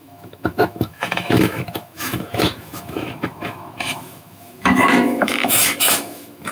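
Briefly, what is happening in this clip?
Light scattered clicks and rubbing from hands handling a small circuit board, LED matrix and pin header as the parts are pressed together.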